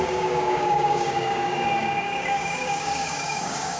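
Tokyo Metro 6000 series train with Mitsubishi IGBT-VVVF traction control, heard from inside the car as it slows into a station. The inverter whine sinks slowly in pitch over the steady wheel and running noise, and higher whining tones come in briefly midway.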